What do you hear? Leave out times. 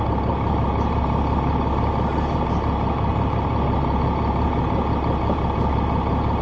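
Inside a Neoplan AN459 articulated transit bus, heard from the rear seats: its Caterpillar C9 ACERT diesel engine runs steadily.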